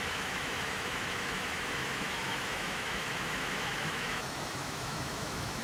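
Large fountain's jets spraying and splashing down into a pond: a steady rushing hiss of falling water, a little quieter from about four seconds in.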